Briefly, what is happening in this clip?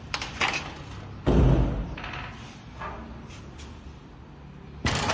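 Metal mesh security door being handled: a few clicks of the latch.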